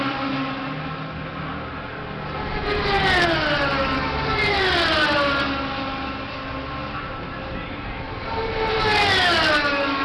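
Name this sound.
race car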